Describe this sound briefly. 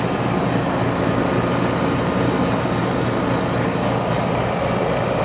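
Outdoor unit of a 2012 Rheem 4-ton heat pump running in cooling mode, its compressor and condenser fan giving a steady hum.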